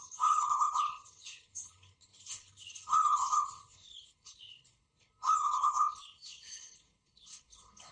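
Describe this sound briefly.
Zebra dove (perkutut) cooing.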